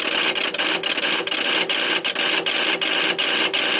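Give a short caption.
LDG AT-1000Pro automatic antenna tuner's relays chattering rapidly through a tune cycle as it searches for a low-SWR match.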